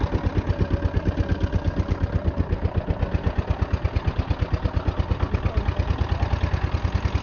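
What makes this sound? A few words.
vehicle engine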